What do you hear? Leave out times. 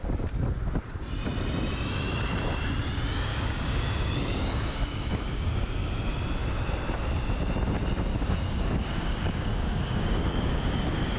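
Electric scooter motor whining at speed, its pitch climbing steadily as it accelerates, in three long pulls. Heavy wind buffets the microphone throughout.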